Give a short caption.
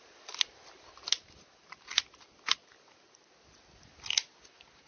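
Kitchen scissors snipping through the soft gills of an elephant fish's head.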